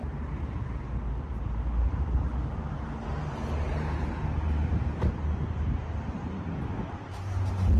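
Steady low rumble of road traffic, with a single sharp click about five seconds in.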